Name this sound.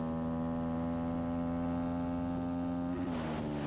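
pit bike engine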